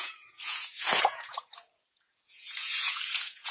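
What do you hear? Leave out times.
Hands groping through wet grass and mud.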